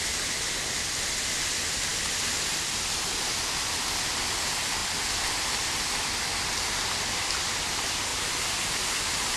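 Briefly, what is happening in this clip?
Ornamental fountain jets splashing into a pool: a steady hiss of falling water.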